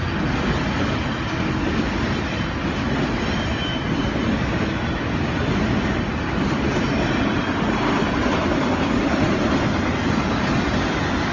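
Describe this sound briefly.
Union Pacific diesel locomotives sounding a K5LA five-chime air horn for a grade crossing: a long blast, a short one.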